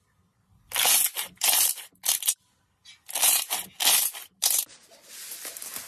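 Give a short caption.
Slime being pressed and squeezed by hand, with rapid runs of sharp pops and crackles as trapped air bursts.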